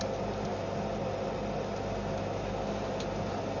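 Steady electrical hum of running vintage television camera and control equipment, several steady tones held over a low haze, with a couple of faint clicks.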